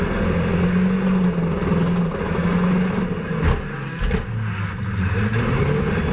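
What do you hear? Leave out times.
Banger race car's engine heard from inside the cabin, revving up and down over and over as the car is driven hard on a dirt track.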